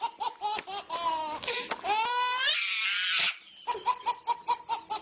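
A person laughing hard in rapid, high-pitched 'ha' pulses at about four or five a second. About two seconds in the laugh rises into a squeal and then a breathy stretch, before the quick pulses start again near the end.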